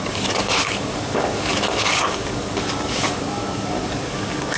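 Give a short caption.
Paper handling on a planner: sheets and pages rustling and flipping, with scattered light taps and clicks.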